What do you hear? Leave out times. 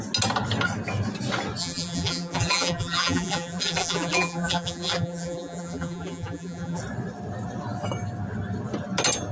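Metal hand tools clinking and knocking against the clutch bell of a Honda Vario 125's CVT, irregular sharp clicks and clanks as a clutch holder and wrench are fitted onto the clutch nut.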